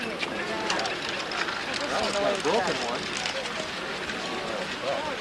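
Flock of flamingos calling: many short overlapping calls that rise and fall in pitch, thickest about one and a half to two and a half seconds in and again near the end, over a steady hiss.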